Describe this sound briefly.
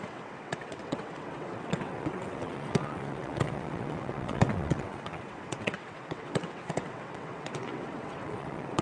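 Footballs being struck back and forth in a passing drill.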